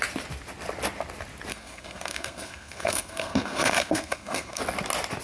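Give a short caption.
Clear plastic wrapping crinkling and rustling in irregular bursts as sealed packs of bangles are handled and lifted out of a cardboard box.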